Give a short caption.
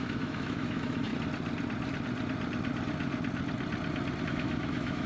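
Several single-cylinder diesel two-wheel tractors running steadily under load as they pull trailers of rice sacks, a fast even engine chug.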